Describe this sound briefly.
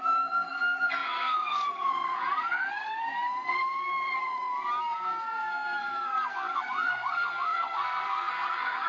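Recorded fire truck siren played from a cellphone speaker.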